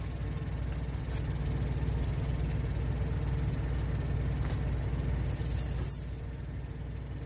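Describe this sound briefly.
Steel tire chains clinking and rattling in several short bursts as they are draped over and hooked around a semi truck's dual drive tires, over the steady low rumble of an idling truck engine.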